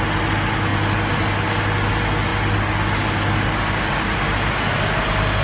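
Steady low hum and rumble of railway station platform ambience, with no distinct events.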